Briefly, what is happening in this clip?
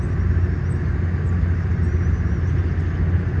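A steady low rumble of outdoor background noise.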